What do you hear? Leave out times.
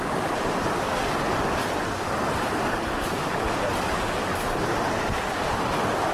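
Small waves washing onto a sandy shore.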